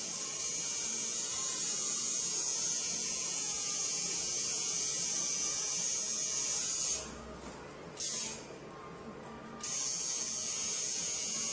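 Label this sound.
electric device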